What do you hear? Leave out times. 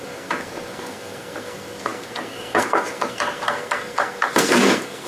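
Intermittent clicks, taps and light metal clinks from hands and small tools working on a mini milling machine during assembly.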